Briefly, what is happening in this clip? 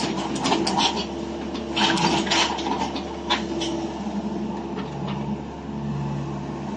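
Doosan DH80 compact excavator's diesel engine running with a steady hum while the machine travels and slews.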